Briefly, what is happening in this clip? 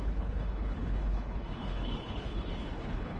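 City street traffic: cars passing close by, a steady rumble of engines and tyres on asphalt.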